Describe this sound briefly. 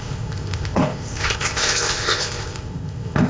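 Clear plastic bags crinkling and tearing as small parts are unwrapped by hand.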